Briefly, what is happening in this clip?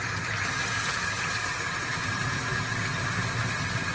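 Sink tap running steadily, its stream splashing onto a small puppy held under it in the sink.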